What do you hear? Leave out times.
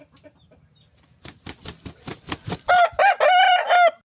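Pakhoy roosters crowing.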